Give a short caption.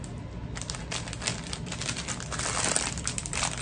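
Packaging crinkling and rustling as an item is unwrapped by hand. It comes in irregular bursts with quieter stretches between.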